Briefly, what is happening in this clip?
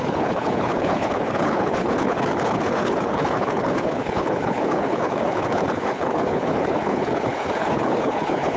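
EN57 electric multiple unit pulling away and accelerating.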